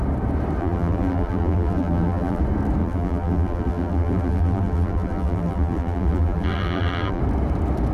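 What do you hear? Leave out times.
Steady low road and tyre noise heard from inside a car cruising on a rain-wet highway.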